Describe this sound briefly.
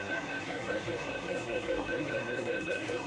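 MTR South Island Line S-train door-closing warning.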